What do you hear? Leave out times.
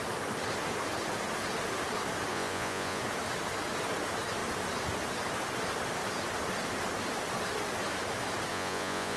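Small waterfall on a rocky mountain stream, with water pouring over boulder ledges into a shallow pool in a steady, unbroken rush and splash.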